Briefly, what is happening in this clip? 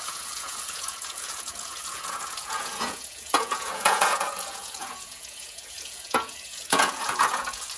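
Metal scouring pad scrubbing old paint and corrosion off a metal fan blade: a steady rasping rub.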